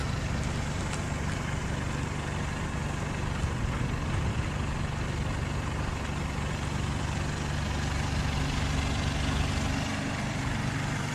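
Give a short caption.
A vehicle engine idling steadily, a low even hum that holds the same pitch throughout.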